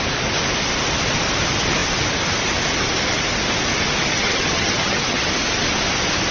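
Tenya CUT50 plasma cutter cutting stainless steel: the plasma arc and air jet give a steady, unbroken hiss as the tilted torch pierces and cuts out a hole in the plate.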